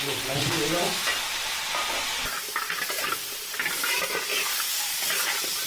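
Metal spatula stirring and scraping chopped pork trotter pieces around a large iron wok while they sizzle in hot oil, the scrapes coming as quick irregular clicks over a steady hiss.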